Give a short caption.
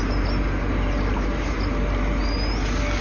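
Steady high-pitched drone of crickets or similar insects, with a few short rising bird chirps over it.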